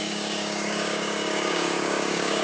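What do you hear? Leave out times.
Small petrol engine of a single-wheel power weeder running steadily.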